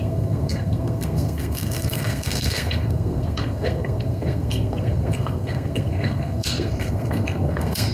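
Close-up mukbang eating sounds: biting into and chewing a burger wrapped in crisp iceberg lettuce, a run of wet, crackly crunching with small clicks. Two sharper clicks come near the end.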